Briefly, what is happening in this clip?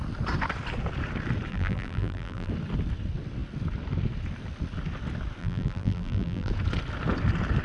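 Wind rushing over the microphone as a mountain bike rolls along a gravel singletrack, with a steady low rumble from the tyres on the rough trail and scattered rattles and knocks from the bike.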